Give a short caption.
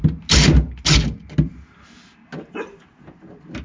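Plastic refrigerator panels and parts knocking and clattering as they are handled and fitted back into the freezer compartment.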